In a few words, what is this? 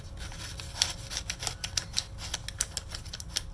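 paper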